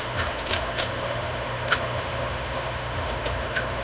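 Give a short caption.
A few faint, sharp clicks and taps of small plastic phone frame pieces being handled and fitted.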